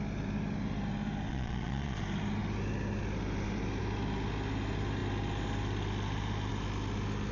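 Kioti NX5510 55-horsepower diesel tractor engine running steadily as the tractor drives past close by, pulling a grain drill.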